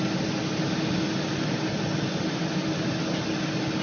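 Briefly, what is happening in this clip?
Cabin drone of a Cessna 172S in flight, heard from inside the cockpit: its four-cylinder Lycoming engine and propeller running steadily under a hiss of air noise.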